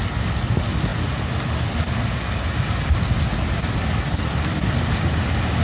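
Light rain falling and dripping on wet foliage, a steady hiss with scattered faint drop ticks over a low rumble. A single dull thump about three seconds in.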